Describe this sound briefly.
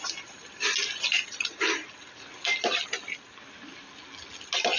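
A ladle clinking and knocking against a metal cooking pot while pork and cabbage soup is stirred.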